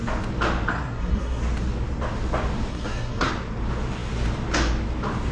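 Kitchen background: a steady low hum with a few short, soft knocks and rustles scattered through it.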